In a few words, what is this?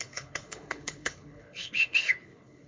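cockatiel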